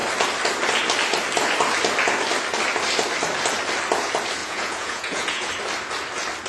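Congregation applauding; the clapping fades out over the last few seconds.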